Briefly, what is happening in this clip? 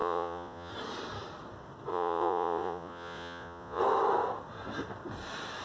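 A man breathing hard from exertion during navy seal burpees.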